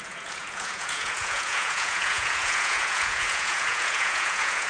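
Audience applauding, swelling over the first second or so and then holding steady.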